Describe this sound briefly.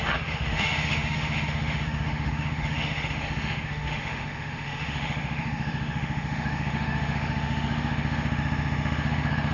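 A motorcycle engine running steadily at road speed, heard from on the bike, with wind rushing past.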